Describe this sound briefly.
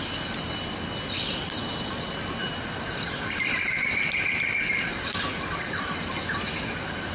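Leatherman Raptor Response folding shears clicking sharply as they are snapped open and shut one-handed, a few loud clicks in a cluster early on and a couple more later. Crickets chirp steadily behind them.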